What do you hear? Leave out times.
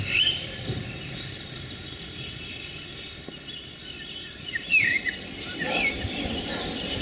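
Songbirds singing quick phrases of rising and falling chirps, in three short bouts, over a faint steady background hiss.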